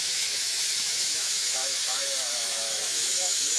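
A loud, steady high hiss throughout, with faint voices talking underneath about halfway through.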